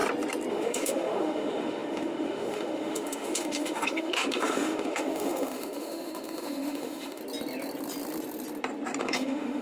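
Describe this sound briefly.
Scattered light clicks and clinks as a small brass oil lamp (diya) and its wick are handled and set in place.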